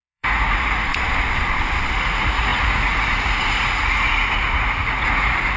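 Wind buffeting the microphone of a bicycle-mounted camera, with road noise from riding at speed, starting abruptly after a brief silence. A short sharp click about half a second in.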